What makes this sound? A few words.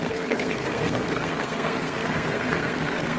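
frying pan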